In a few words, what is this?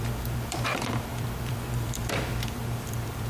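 wire connector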